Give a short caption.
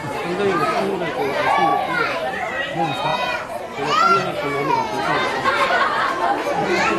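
A crowd of young children chattering and calling out at once, many high voices overlapping with no single voice clear, in a large echoing hall.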